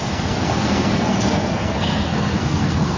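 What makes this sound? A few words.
traffic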